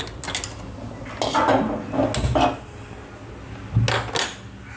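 Metal kitchenware being handled beside a gas stove: a string of separate clinks and knocks, with two louder sharp clicks about four seconds in as a hand-held lighter is worked at the burner to light it.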